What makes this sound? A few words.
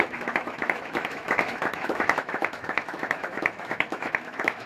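crowd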